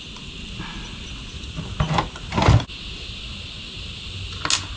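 A few short plastic-and-wire scrapes and rubs as solar cables are pushed through an Anderson plug housing. The loudest comes about two and a half seconds in, and a shorter one near the end.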